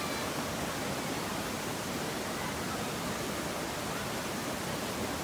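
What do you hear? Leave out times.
River rapids: fast white water pouring over and around rocks, a steady loud rush with no change in level.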